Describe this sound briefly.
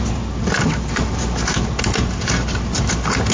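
A small paper envelope being handled and pressed in the fingers: faint, irregular paper crackles and clicks.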